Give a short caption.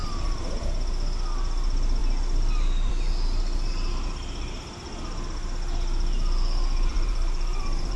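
Countryside ambience of birds and insects.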